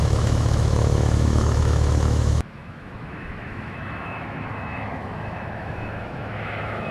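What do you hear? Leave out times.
Twin propeller aircraft engines running.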